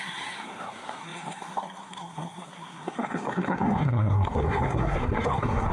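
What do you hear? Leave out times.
Scuba diver breathing through a regulator underwater.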